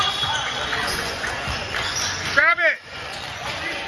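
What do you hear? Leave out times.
A basketball being dribbled on a hardwood gym floor, with sneakers squeaking as players run and cut, under indistinct chatter from people in the gym.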